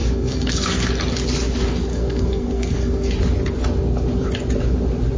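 A gloved hand mixing flour and warm water into a yeast dough in a stainless steel bowl: soft squishing with scattered light clicks, over a steady low hum.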